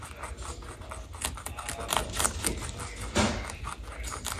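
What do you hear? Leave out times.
Baby rabbits chewing crisp cabbage leaves: a faint, quick, irregular crunching of small bites.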